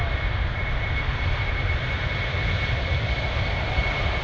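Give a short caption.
Boeing 747-400's four jet engines at takeoff power on the takeoff roll.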